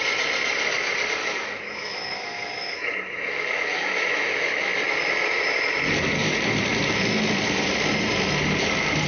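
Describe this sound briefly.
1/14 scale LESU hydraulic RC road roller in operation: a steady high whine runs throughout.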